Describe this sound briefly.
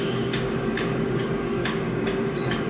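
Office copier's steady idling hum, with short high key beeps at irregular intervals and light taps as its touchscreen is pressed.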